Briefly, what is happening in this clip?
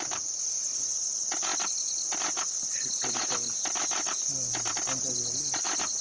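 Chorus of crickets and other insects.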